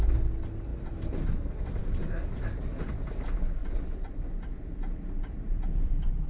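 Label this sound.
bus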